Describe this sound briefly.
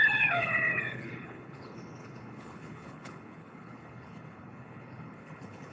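Rooster crowing.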